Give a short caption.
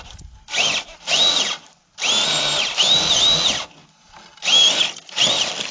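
Electric motor and gears of an RC scale Bronco crawler whining in about seven short throttle bursts, the pitch rising and falling with each burst, as it tows a boat trailer through brush.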